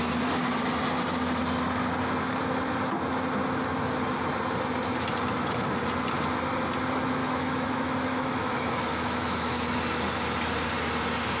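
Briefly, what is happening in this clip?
Hyundai 220-9S crawler excavator's diesel engine running steadily under hydraulic load.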